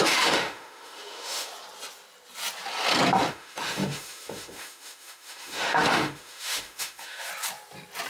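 Wet rag rubbed over a freshly glued wooden holder in several separate strokes, wiping away squeezed-out wood glue; the loudest stroke comes at the start, with others about three and six seconds in.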